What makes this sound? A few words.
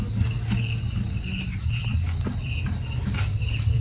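insects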